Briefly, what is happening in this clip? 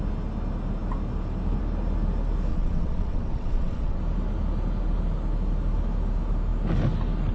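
Heavy storm surf crashing against and over a seawall in strong wind: a steady low roar, with a few short sharper crashes.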